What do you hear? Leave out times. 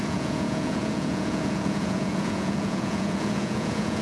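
Subaru Impreza STI's 2.5-litre turbocharged flat-four engine through its Milltek exhaust, heard from inside the cabin, running hard at track speed with a steady drone that holds its pitch. Road and wind noise sit underneath it.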